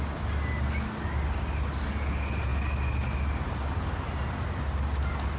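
Outdoor ambience: a steady low rumble, with a few faint, thin bird calls in the first half.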